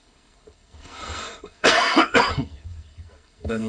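A person coughing, a short burst of two or three loud coughs about two seconds in, followed near the end by a voice starting to speak.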